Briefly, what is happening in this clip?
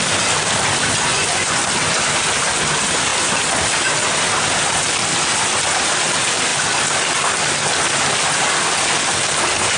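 Heavy downpour of a thunderstorm drumming on roofs and paving, a steady dense hiss of rain with no letup.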